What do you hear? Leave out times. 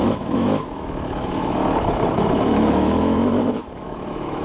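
Yamaha YZ250 two-stroke dirt bike engine running at low trail speed, the note rising and falling with the throttle.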